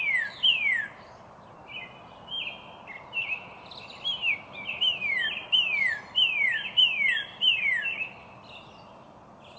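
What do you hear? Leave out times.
Northern cardinal singing.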